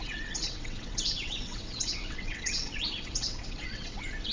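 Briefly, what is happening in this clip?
Several wild birds singing, a dense run of short high chirps and trills overlapping one another, over a faint steady low background rush.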